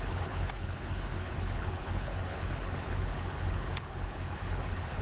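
Heavy vehicle machinery running with a steady low rumble and road noise, two faint clicks about one second and three and a half seconds in.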